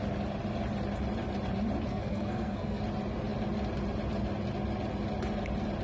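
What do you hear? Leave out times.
A steady machine hum, the loudest thing throughout, with a few faint clicks and scrapes of a spatula stirring the simmering curry in the pan.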